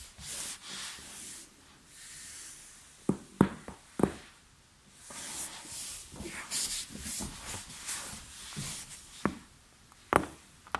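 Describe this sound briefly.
Knit sweater rustling and rubbing against a tile floor as a person lying on it twists and stretches.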